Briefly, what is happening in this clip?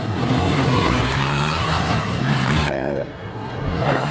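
Quad and dirt bike engines running and revving, rising and falling in pitch, with a voice over them.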